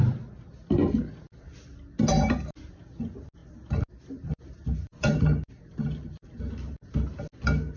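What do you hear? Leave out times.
Irregular knocks and clinks of food and cookware being handled: apple quarters set down into a steel cooking pot, about ten sharp strikes, some with a short ring.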